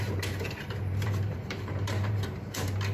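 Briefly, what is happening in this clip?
Light clicks and taps of tweezers working a small plastic lever inside an HP LaserJet Pro MFP M227fdn's cartridge bay.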